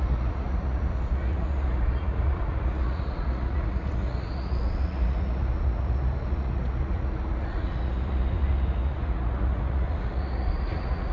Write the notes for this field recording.
Sitting below the bridge, Binaural recordings, ( Proposal to turn up the volume ), Zoom H4n+ Soundman OKM II